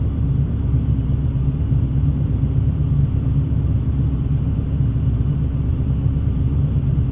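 Diesel engine of a forestry machine running steadily while its hydraulic boom holds the grapple head against a standing tree.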